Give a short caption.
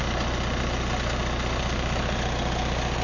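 MEP-802A military diesel generator running steadily with no load, warming up toward operating temperature.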